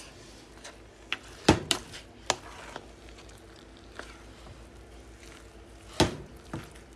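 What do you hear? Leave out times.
A utensil stirring shredded and cubed cheese in a glass mixing bowl.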